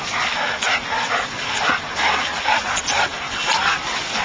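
Dogs vocalizing in rough play: a run of short barks and yelps, two or three a second.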